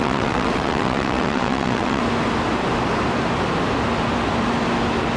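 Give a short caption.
CRH380B high-speed train at the platform, a steady hiss and hum while it stands.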